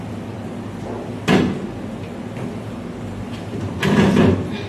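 Bottles being put into a refrigerator, knocking against its shelves: one sharp knock about one and a half seconds in, then a short clatter around four seconds in.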